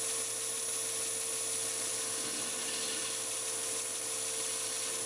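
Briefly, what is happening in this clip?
Mini metal lathe running steadily at about 835 rpm with a constant high motor whine, its four-jaw chuck spinning while the thread undercut is turned on an aluminium part.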